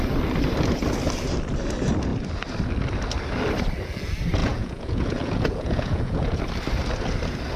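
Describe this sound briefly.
Wind buffeting the microphone of a handlebar-mounted action camera on a mountain bike descending a dirt singletrack at speed, with the tyres rumbling over the trail and frequent knocks as the bike hits bumps.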